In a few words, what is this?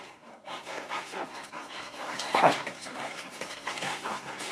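dog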